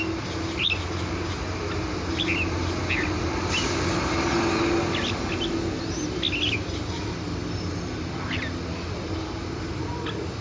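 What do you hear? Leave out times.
Red-whiskered bulbul singing.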